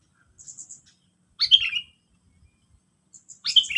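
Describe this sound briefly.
Sooty-headed bulbul (kutilang) calling as a decoy bird: a string of sharp high chirps and short call phrases.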